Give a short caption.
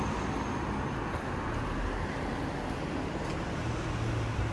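Street traffic noise, with a car passing close.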